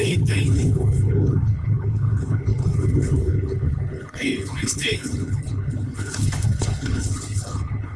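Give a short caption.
Inside a heavy truck's cab: the diesel engine running low and steady on a winding mountain descent, with a faint steady high whine and occasional short rattles.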